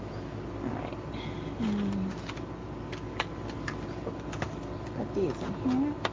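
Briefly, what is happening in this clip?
Light, scattered plastic clicks and taps of gel pens being put back into their case, over a faint steady hum.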